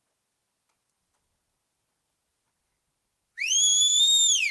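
A single loud whistle about a second long, sliding quickly up in pitch, holding, then falling away, about three and a half seconds in after near silence.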